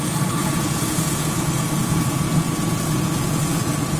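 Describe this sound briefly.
Grilla Grills Silverbac pellet grill running at high heat: a steady hum from its fan and fire, with a thin, steady high whine over it.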